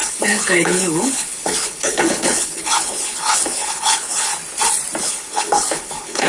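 Slotted wooden spatula stirring and scraping spice masala in hot oil around a nonstick pan: repeated short scrapes over a light sizzle, with one sharper, louder scrape near the end.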